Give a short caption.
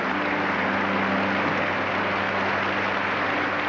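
Large audience giving a standing ovation: dense, steady applause, with low sustained notes running underneath.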